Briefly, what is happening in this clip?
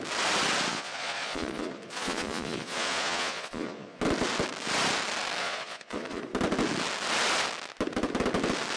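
Firestar Rampage XL 136-shot fireworks cake firing.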